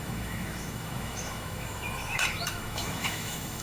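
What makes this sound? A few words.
spoon on bowl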